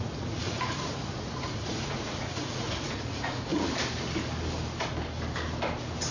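Rustling and a handful of sharp clicks and taps from handling ornaments and their packaging while decorating a small artificial Christmas tree, over a steady low hum.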